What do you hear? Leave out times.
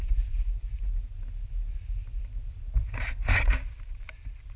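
Low rumble of wind and handling on a hand-held action camera's microphone, with several short scrapes and knocks as a hiker climbs over boulders holding the camera on a pole.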